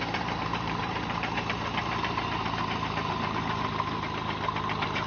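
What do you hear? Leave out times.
Tracked tractor's diesel engine running steadily under load while its rotavator works a flooded paddy.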